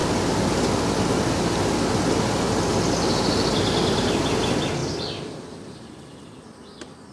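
Pool air source heat pump running with its compressor hum, fan and the pool water flowing through it, then winding down about five seconds in. It shuts itself off through its flow switch because the pool's circulation pump has been stopped. A single click follows near the end.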